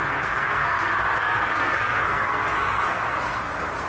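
Thick protein shake pouring from a blender cup into a glass mason jar, a steady stream of liquid that eases off slightly near the end as the jar fills.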